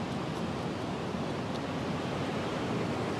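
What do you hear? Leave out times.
Rough sea surf washing steadily onto a pebble beach: a loud, even rush of noise that swells a little now and then.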